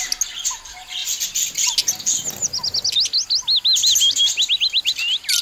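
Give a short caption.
A flock of budgerigars chattering and warbling: a dense stream of quick chirps and fast rising-and-falling trills, broken by brief lulls.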